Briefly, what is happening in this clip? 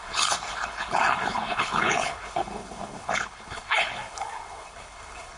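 Central Asian Shepherd Dog puppies play-fighting.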